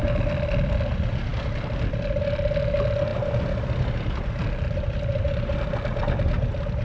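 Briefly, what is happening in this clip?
Small outboard motor running steadily with a constant whine, over a low rumble of wind and sea.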